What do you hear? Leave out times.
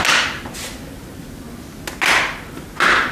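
Plastic clips of an Alienware 17 R4 laptop case snapping into place as the case is pressed down by hand.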